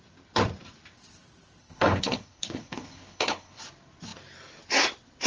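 Knocks and clatter of clamps and a plastic pocket hole jig being handled on a wooden workbench as the clamps are released and the jig is taken off the board, with two short scraping sounds near the end.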